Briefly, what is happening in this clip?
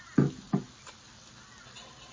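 Pork belly slices sizzling on the hot domed grill of a moo kratha pan.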